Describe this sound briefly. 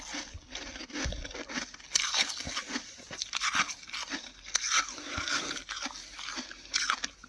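Dry, flaky freezer frost being bitten and chewed: a dense, irregular series of crisp crunches.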